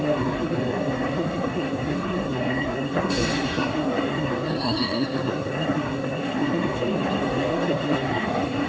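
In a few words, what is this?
escalator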